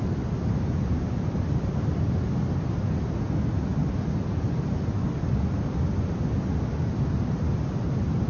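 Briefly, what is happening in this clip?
Steady, unchanging white noise with most of its weight in the low range, a continuous deep hiss. It is a baby-soothing noise track, meant to imitate the sound of the womb.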